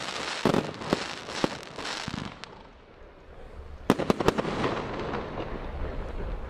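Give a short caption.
Aerial fireworks show.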